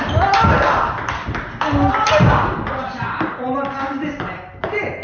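Table tennis rally: a celluloid-type ball clicking off rubber bats and the table in quick succession, several hits a second, during a counter-attack drill, with voices over it.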